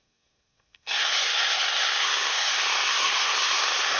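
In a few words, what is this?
jigsaw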